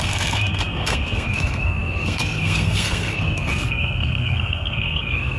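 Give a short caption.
Night insects chirping in a steady, fast pulsing trill, with several sharp clicks scattered through.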